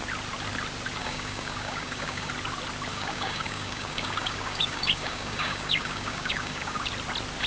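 River water running and trickling steadily, with scattered small high splashes and trickles, more of them from about three and a half seconds in.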